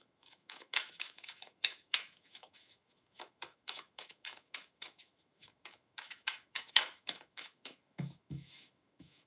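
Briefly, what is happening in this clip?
A deck of tarot cards being shuffled by hand: a quick, uneven run of light papery clicks and flicks as the cards slide and tap against each other.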